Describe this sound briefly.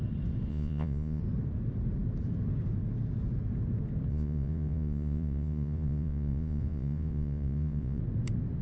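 Steady low drone of an Airbus A330-200 airliner cabin during descent, heard from a window seat behind the wing: airflow and its General Electric CF6-80E1 turbofan engines.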